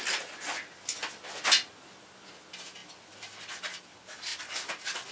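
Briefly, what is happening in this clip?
Scattered soft rubbing and clicking as a bicycle tire is worked by hand onto the rim of an e-bike hub-motor wheel.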